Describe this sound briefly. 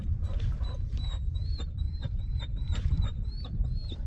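A dog whining in a run of high-pitched whimpers, each rising and falling in pitch, over a low rumble.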